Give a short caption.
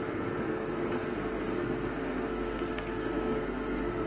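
Steady low hum and hiss of background noise, with a few faint clicks scattered through it.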